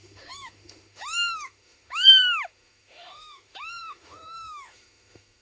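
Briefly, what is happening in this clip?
Newborn kittens mewing: a run of short, high-pitched cries, each rising and falling in pitch.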